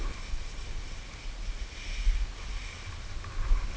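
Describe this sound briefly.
Skis hissing and scraping over snow in several swells through turns.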